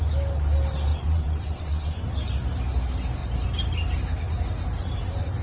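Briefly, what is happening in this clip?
Outdoor ambience: a steady high insect drone with scattered short bird chirps and a run of short repeated calls early on, over a steady low rumble.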